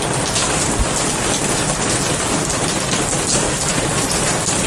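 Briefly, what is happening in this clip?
Steady rain falling, an even hiss with scattered individual drops ticking through it.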